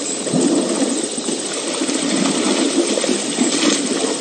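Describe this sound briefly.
Outdoor ambience of African elephants at a waterhole: a steady hiss with water sounds and a few soft knocks.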